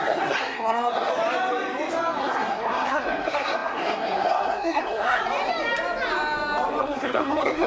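Many people chattering at once, their voices overlapping into a steady babble.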